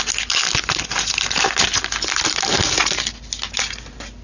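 Foil wrapper of a hockey trading-card pack crinkling and tearing as it is ripped open by hand, a dense crackle for about three seconds that then thins to a few scattered rustles.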